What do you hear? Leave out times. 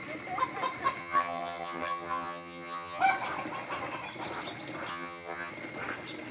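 Shrine chickens clucking in quick series of short clucks.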